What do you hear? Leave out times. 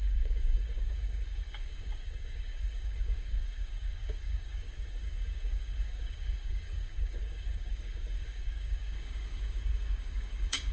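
Steady low rumble of a ferry's engines and hull heard from inside a capsule bunk.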